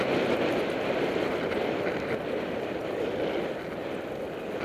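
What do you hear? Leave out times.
Mountain bike riding fast down a loose dirt and gravel track: a steady rush of wind on the bike-mounted microphone mixed with the crunch of knobby tyres and rattle of the bike, swelling and easing several times with speed.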